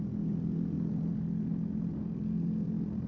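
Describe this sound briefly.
A motorcycle's engine running steadily under way, heard from the rider's own bike, over wind rush.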